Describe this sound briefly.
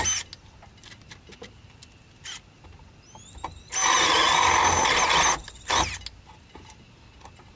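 Power drill boring 2-inch holes through wooden rafter blocking with an Irwin Speedbor bit.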